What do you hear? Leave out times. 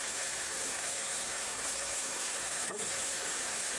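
A homemade portable sawmill's engine running steadily, holding an even, unchanging note with no cut being made.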